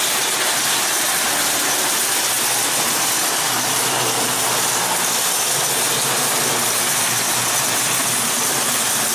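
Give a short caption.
Prewar Lionel toy trains running on three-rail tinplate track: a steady rattling run of wheels and electric motors, with a constant low hum.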